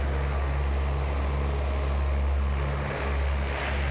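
Lockheed C-130 Hercules' four T56 turboprops running on the ground: a steady, loud drone with a constant low propeller hum.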